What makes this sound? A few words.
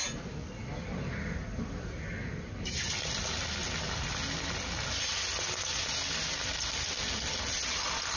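frying oil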